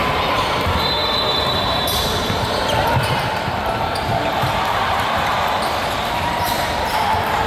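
Basketball game sounds in a gym hall: a ball bouncing on the court amid a steady wash of crowd voices, with a few short high squeaks.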